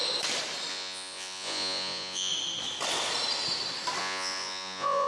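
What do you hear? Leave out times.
Badminton rally: repeated sharp cracks of rackets hitting the shuttlecock, with sneakers squeaking in short high chirps on the court floor, ringing in a large hall.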